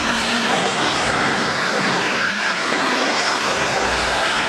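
Several modified-class electric RC buggies racing: their motors whine over a steady noise, the whines gliding up and down in pitch as the cars speed up and slow down.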